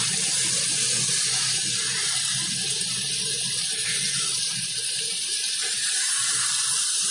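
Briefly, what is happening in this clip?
Okra, onions and tomatoes sizzling in hot oil and masala in a pan as they are stirred, a steady hiss.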